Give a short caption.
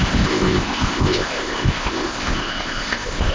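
Steady watery hiss of light drizzle falling on forest foliage and a stone path, with scattered small drips.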